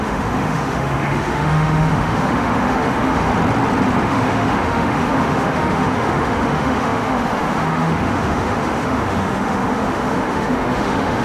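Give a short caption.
Steady road-traffic noise: a constant hum with low engine tones swelling and fading, and no single clear event.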